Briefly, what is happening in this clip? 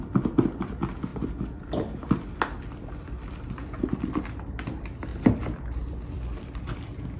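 A utensil mixing seasonings into dry plantain fufu flour in a pan: scattered light taps, clicks and scrapes, over a faint low hum.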